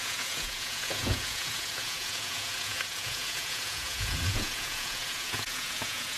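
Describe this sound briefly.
Beef steaks sizzling in hot oil and melted butter in a frying pan, a dense steady hiss while they are basted with a spoon, with a few light knocks.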